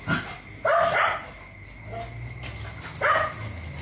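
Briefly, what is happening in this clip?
Phu Quoc ridgeback dogs play-fighting, giving a few short barks.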